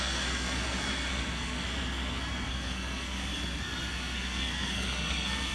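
WAG-12 electric freight locomotive running, a steady low hum with an even rushing whir over it.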